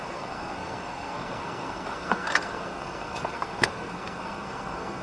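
Steady rushing noise of the river outdoors, broken by a few sharp clicks and knocks about halfway through: handling on the boat.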